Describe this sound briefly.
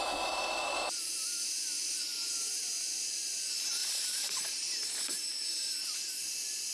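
Electric air pump inflating an air mattress.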